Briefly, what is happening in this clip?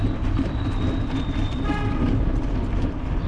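Bicycle rolling over cobblestone paving: a steady rumble and rattle from the tyres jolting over the stones.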